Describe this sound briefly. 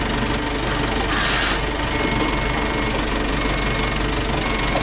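Engine running.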